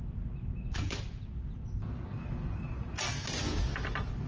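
Sharp crack of a pre-charged AirForce air rifle firing once about a second in, during sighting-in of the scope. Two more sharp cracks follow a little past the middle, then a few light clicks.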